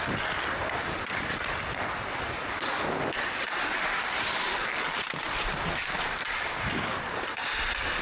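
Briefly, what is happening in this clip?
Ice hockey skate blades carving and scraping on the ice, swelling and easing with each stride and turn. Occasional sharp knocks of sticks on the puck and ice.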